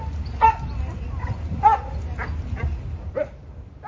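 Dog giving short, high-pitched barks and yips, about six in four seconds, the loudest at the start and again about two seconds in.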